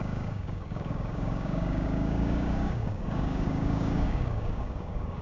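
KTM motorcycle engine pulling away and accelerating. The revs climb, break off briefly about three seconds in, then climb again, as at a gear change. Steady wind and road rumble run underneath.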